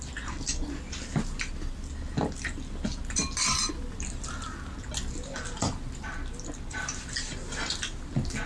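People eating rice and chicken curry by hand: wet chewing and lip-smacking, and fingers mixing rice on glass plates, in a run of short smacks and clicks. A sharp click about five and a half seconds in is the loudest.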